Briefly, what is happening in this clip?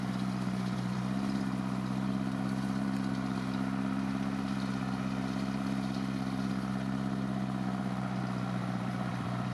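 Tractor diesel engine running steadily under load, pulling a McHale F5500 round baler that is picking up rows of cut grass.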